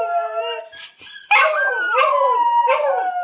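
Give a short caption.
A miniature schnauzer and a beagle howling together in answer to a recording of their own howls, the overlapping howls wavering up and down in pitch.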